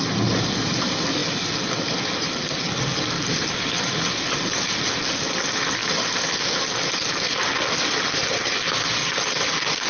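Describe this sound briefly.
Yamagata beef steak and rice sizzling on an electric hot plate.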